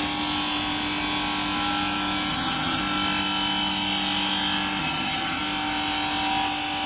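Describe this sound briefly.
Circular saw of an artificial stone slab cutting machine running and cutting a slab.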